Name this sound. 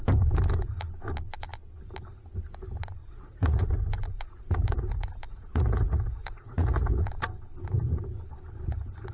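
canoe paddling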